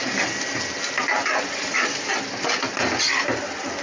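A metal spoon stirring thick frying masala in an aluminium pressure cooker, with irregular scrapes against the pot over a light sizzle.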